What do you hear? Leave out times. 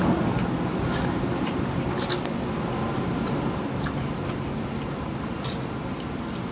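A person eating a mouthful of spicy instant noodles with chopsticks: chewing and slurping, with short wet mouth clicks scattered through.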